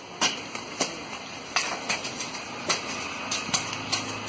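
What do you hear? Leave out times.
Steel trowel scraping and tapping on wet cement while a stepping stone is shaped: irregular light clicks and scrapes.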